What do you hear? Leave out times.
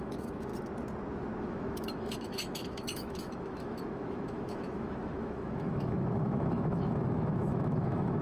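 Steady rushing cabin noise of a four-engined Airbus A340-300 in cruise.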